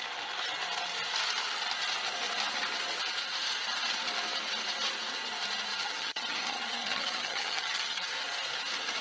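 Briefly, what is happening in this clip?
A toy Thomas the Tank Engine model locomotive running along garden railway track, its small electric motor whirring steadily.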